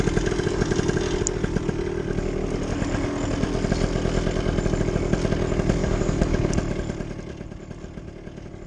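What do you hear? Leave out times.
Paramotor engine running steadily with a rapid, even pulsing.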